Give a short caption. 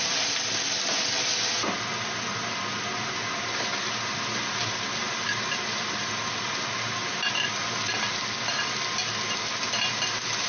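Chopped onion and vegetables sizzling in hot oil in a nonstick pan while being stir-fried with a spatula.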